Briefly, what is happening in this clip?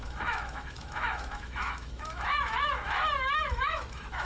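Battery-operated plush chihuahua toy playing its recorded dog sounds through a small speaker.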